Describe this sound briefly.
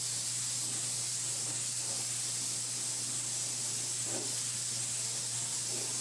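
Gravity-feed air spray gun spraying paint.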